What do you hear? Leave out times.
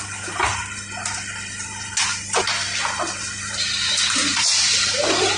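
Roller conveyor carrying wooden pigeon crates, running with a steady low hum and a hissing rattle of rollers, with a few sharp knocks.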